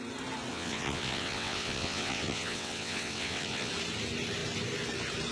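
Landslide of mud and rock coming down a hillside onto a road, a steady rushing noise of sliding earth and debris.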